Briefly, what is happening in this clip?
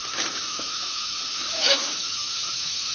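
A steady high hiss with many scattered clicks and knocks.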